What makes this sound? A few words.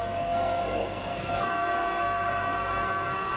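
boat horn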